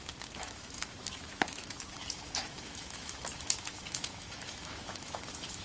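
Wet snow and drips falling on garden foliage: a soft steady hiss with irregular light ticks and taps, one sharper tap about one and a half seconds in.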